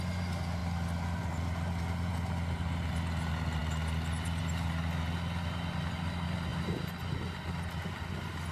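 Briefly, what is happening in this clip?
Heavy diesel engines running steadily: a Hyundai dump truck raising its bed to tip a load of soil.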